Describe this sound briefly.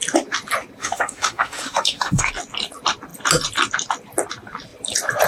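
Close-miked chewing and wet mouth sounds of a person eating rice and fried fish: many small, irregular smacks and clicks.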